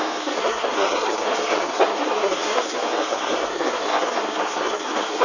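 Hoover DYN 8144 D front-loading washing machine turning its drum with a load of laundry during a wash: a steady motor hum and churning, with scattered clicks and a sharper knock about one and a half seconds in.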